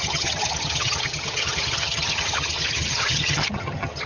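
Water poured from a bucket into a small petrol water pump's casing to prime it, gushing and splashing, and stopping near the end. A rapid, even low putter like a small engine runs underneath.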